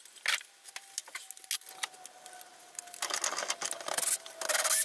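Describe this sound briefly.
Hand tools and timber being handled at a workbench: scattered sharp clicks, knocks and light metallic clinks.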